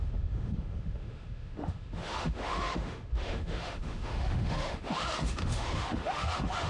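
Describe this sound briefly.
Microfiber towel rubbing and wiping across vinyl boat-seat upholstery, with many short squeaks, along with a few quick spritzes from a trigger spray bottle of vinyl cleaner.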